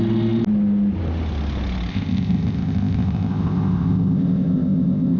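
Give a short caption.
Can-Am Maverick X3 Turbo side-by-side's turbocharged three-cylinder engine running at road speed, heard from the cab. Its pitch rises and falls with the throttle, and the sound changes abruptly several times.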